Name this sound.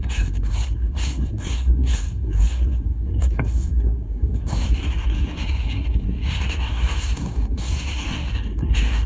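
marker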